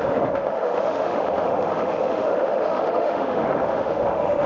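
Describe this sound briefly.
Skateboard wheels rolling fast over smooth, freshly laid asphalt: a loud, steady, even rolling noise without breaks.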